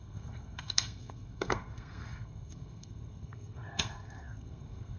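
A few sharp plastic clicks of alcohol marker caps being pulled off and snapped back on as markers are swapped: one about a second in, a quick double just after, and another about four seconds in.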